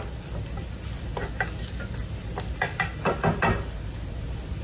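Wooden spatula knocking and scraping against a frying pan while stirring minced garlic in olive oil, with a quick run of knocks about three seconds in, over faint sizzling.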